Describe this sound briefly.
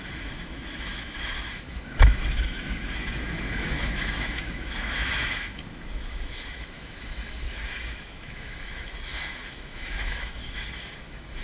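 Skis hissing and scraping over packed snow in repeated swishes as the skier turns, with wind rumbling on the camera microphone.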